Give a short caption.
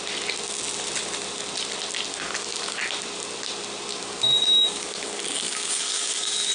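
SPAM sticks and shimeji mushrooms sizzling in a frying pan on an induction hob.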